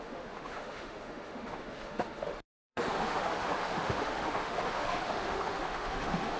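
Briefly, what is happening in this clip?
Shallow rocky stream flowing steadily.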